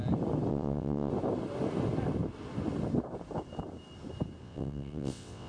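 City street traffic with a bus running close by, under indistinct voices. A thin steady tone sounds for a second or two in the middle, and a short hiss comes near the end.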